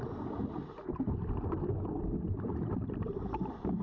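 Underwater noise around a diver's camera beneath a boat hull: a dense churning rumble with constant small crackles. Two brief hisses come in, about a quarter second in and again near the end.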